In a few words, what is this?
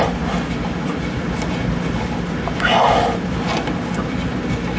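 breathing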